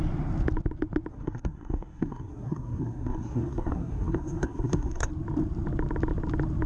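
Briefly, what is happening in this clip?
Wind buffeting the microphone of a handlebar-mounted GoPro HERO Session on a moving bicycle: a steady low rumble with tyre noise.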